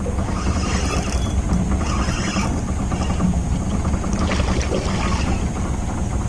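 Steady low rumble and hiss of a fishing boat sitting out on the lake, with faint rustles now and then.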